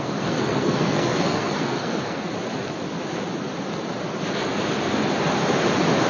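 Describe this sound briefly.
Sea surf breaking on the beach below the cliff.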